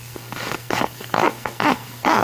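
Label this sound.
paper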